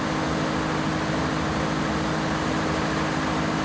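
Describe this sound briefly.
A generator set's 1106 six-cylinder diesel engine running at a steady, even speed with no hunting, its injection pump droop freshly adjusted to hold the speed stable under load changes.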